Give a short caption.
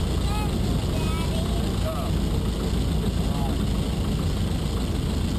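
1946 Piper J-3 Cub's four-cylinder engine and propeller running loudly at low power on the ground, heard from inside the cockpit.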